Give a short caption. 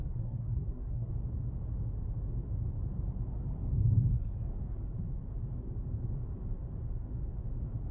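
Steady low rumble of a car's engine and tyres heard from inside the cabin while driving along a road.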